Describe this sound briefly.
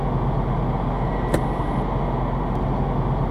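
A car running.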